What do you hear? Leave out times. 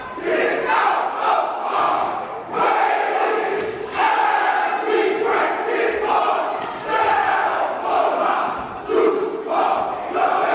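Step team stomping and clapping in rhythm while shouting in unison, over a cheering audience.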